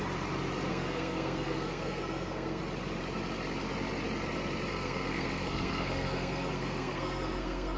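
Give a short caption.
Backhoe loader's diesel engine idling steadily.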